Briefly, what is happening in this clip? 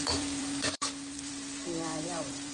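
Food sizzling as it is stir-fried in a wok.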